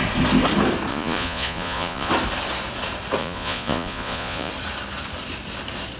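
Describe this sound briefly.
Close-miked eating and handling sounds: fingers tearing apart a crispy fried sushi roll, chewing, and scattered light clicks and taps of plastic food containers and an aluminium soda can.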